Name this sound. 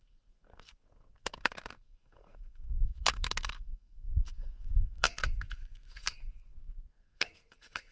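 metal scraping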